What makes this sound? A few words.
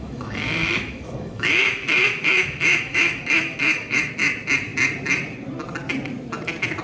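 duck call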